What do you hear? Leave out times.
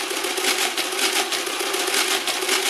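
Madas BZS electric mechanical calculator, about 1960, running an automatic division: its motor hums under a rapid, even clatter as the mechanism cycles.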